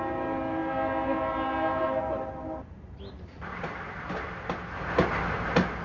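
Train horn sounding one steady chord of several notes for nearly three seconds, then cutting off abruptly. After it come a rustling, hissing noise and a few knocks.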